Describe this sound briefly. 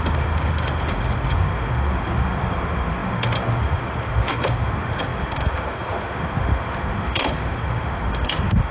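25 cc two-stroke leaf blower engine idling low and steady.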